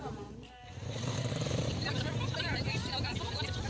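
Busy town street traffic with people's voices, loud and steady after a brief drop about a second in.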